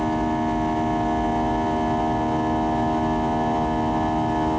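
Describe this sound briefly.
IAE V2500 turbofan of an Airbus A320 at climb power, heard from inside the cabin beside the engine: a steady buzzsaw drone, a chord of many fixed tones over a rush of air, produced by the fan blade tips running supersonic.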